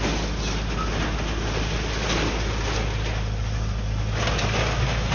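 Case CX160C excavator's diesel engine running steadily, with several short noisy bursts as the bucket and thumb tear into brush and wooden debris, the loudest near the end.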